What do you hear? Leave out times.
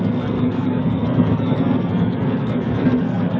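Semi truck cruising at highway speed, heard from inside the cab: a steady drone of the diesel engine and tyre roar on the pavement, holding an even level throughout.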